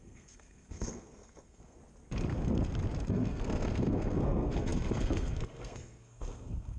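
Mountain bike ridden fast down a dirt forest trail: wind buffeting the microphone over tyre rumble and the rattle of the bike on rough ground. The noise drops away for about two seconds near the start and again for over a second near the end.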